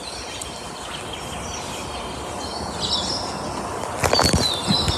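Birds chirping now and then over a quiet outdoor background, with a cluster of sharp knocks near the end, the loudest sounds here.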